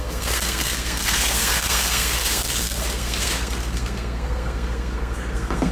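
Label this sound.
trading cards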